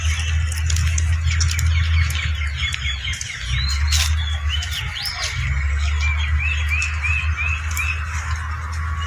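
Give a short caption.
Small birds chirping and calling all around.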